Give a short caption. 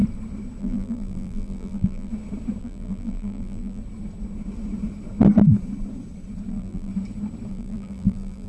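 Underwater sound in a swimming pool during an underwater rugby match, heard through the underwater camera.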